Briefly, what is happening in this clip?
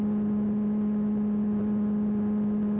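Radio-controlled model airplane's engine and propeller running at a steady high speed, heard loud and close from a camera mounted on the plane: one unchanging tone with no rise or fall in pitch.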